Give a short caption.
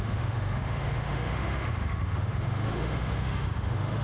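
Motor scooter engine running close by, a steady low rumble with a fast even pulse.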